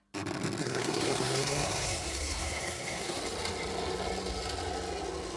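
Märklin V200 model diesel locomotive from around 1960 running on metal track: its electric motor and gears start up suddenly with a rising whine as it pulls away, then run with a steady loud rattling hum that cuts off abruptly near the end.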